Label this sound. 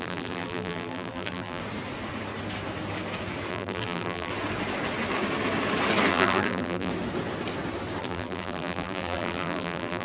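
motorbike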